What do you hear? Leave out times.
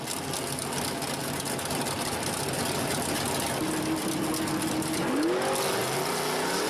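V8 drag car doing a burnout: loud engine rumble.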